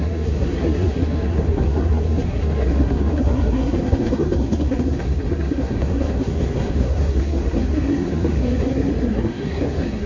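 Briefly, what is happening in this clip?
Freight train of boxcars, covered hoppers and tank cars rolling past: a steady rumble of steel wheels on rail, with repeated clicks as the wheels cross rail joints.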